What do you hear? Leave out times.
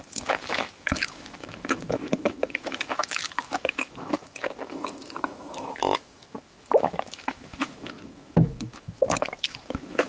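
Close-miked mouth chewing a mouthful of soft sweets, with many short wet clicks and smacks.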